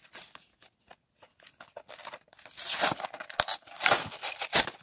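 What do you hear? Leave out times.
Cardboard-and-plastic blister packaging of a ballpoint pen being torn and peeled open by hand, with crinkling and sharp clicks.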